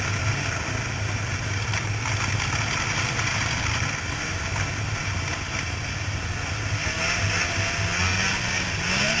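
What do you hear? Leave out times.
2000 Ski-Doo Formula 500 Deluxe snowmobile's two-stroke engine running under way at a steady drone.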